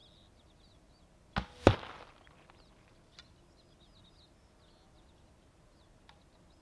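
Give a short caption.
Traditional longbow shots.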